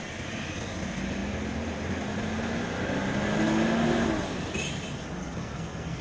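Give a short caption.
Car engine and road noise heard from inside a moving car.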